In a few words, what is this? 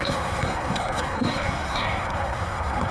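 metal clinks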